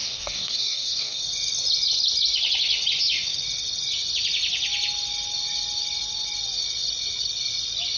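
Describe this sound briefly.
Steady, high-pitched chorus of stridulating insects.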